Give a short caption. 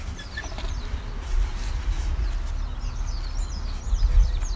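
Wind buffeting the microphone in a low, uneven rumble, with small birds chirping and singing throughout.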